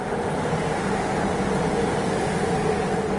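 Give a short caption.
Locomotive-hauled passenger train running past, its rail rumble rising to a peak.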